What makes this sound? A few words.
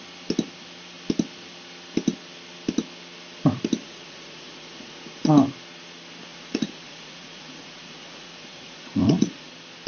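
keyboard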